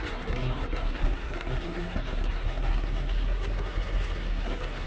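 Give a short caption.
Heavy rain pattering on a moving car, heard from inside the cabin, over the low steady rumble of the engine and tyres on the wet road.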